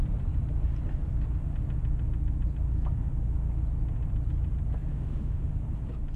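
A sailboat's inboard engine running steadily at low revs while the yacht motors slowly under bare poles, a constant low rumble.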